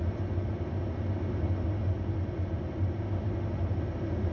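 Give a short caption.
Steady interior noise of a Bombardier Challenger 350 jet on approach: a low drone of airflow and its Honeywell HTF7350 turbofans.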